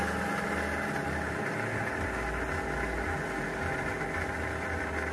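Small motor in a Dreame L10s Ultra base station, modified to refill its fresh-water tank and pump out its dirty-water tank, running with a steady hum.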